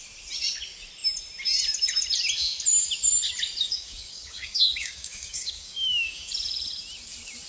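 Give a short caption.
Several forest birds calling and singing.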